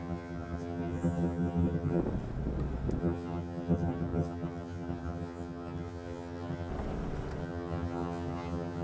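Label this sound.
4WD engine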